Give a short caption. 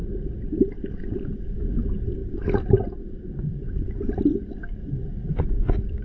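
Water heard underwater, through a snorkeler's camera: gurgling and sloshing with scattered sharp clicks over a steady low hum.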